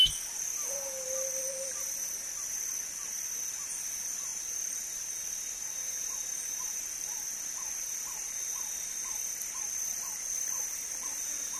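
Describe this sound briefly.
Steady high chorus of forest insects.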